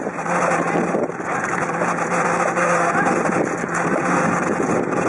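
Wind buffeting the microphone of a bicycle-mounted compact camera while riding, a steady rushing noise with no pauses.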